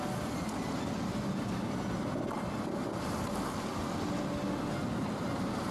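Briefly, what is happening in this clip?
Long-reach demolition excavator running steadily as its jaws work at a concrete wall.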